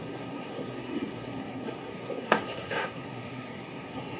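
A metal spoon knocks against a serving plate twice, about half a second apart, a little past halfway.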